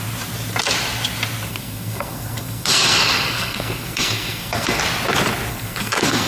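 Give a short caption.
Plastic retaining clips and the hard plastic air-intake cover panel of a Mercedes-Benz C-Class W204 being pushed and worked loose by hand. Scattered sharp clicks and knocks, with a few longer plastic scrapes as the panel is shifted.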